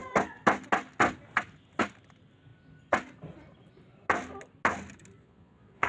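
Fighting rooster pecking rice from a metal basin, its beak striking the pan in sharp clicks: quick pecks about three a second at first, then a few pecks spaced about a second apart.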